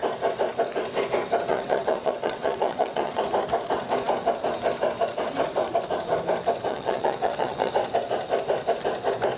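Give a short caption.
Model railway train running steadily along its track, heard from a camera riding on it.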